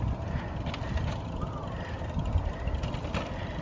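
Bicycle coasting down concrete steps: the freewheel hub ticks steadily, with a few sharp knocks as the wheels drop over the step edges.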